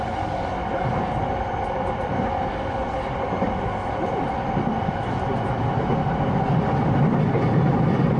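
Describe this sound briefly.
Running noise inside a JR East E233-6000 series commuter train between stations: low wheel-on-rail rumble under a steady hum.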